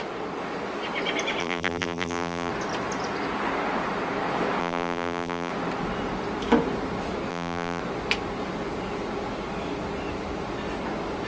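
A razor blade scraping latex paint off aquarium glass, faint and rough, with a sharp click about six seconds in and a smaller one shortly after. A bird chirps a quick run of notes about a second in.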